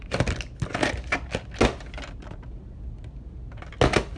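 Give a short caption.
Plastic clamshell VHS cases and black video cassettes being handled: scattered clicks and snaps of the plastic, with brief rustles, as tapes are put into and taken out of their cases.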